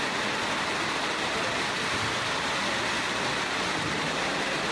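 Steady, even background din of a large sports hall, with no distinct sounds standing out.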